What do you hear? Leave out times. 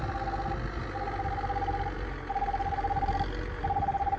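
Belarus tractor's diesel engine running steadily under load as it drags a laser land-levelling scraper.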